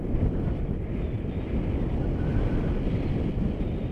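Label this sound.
wind noise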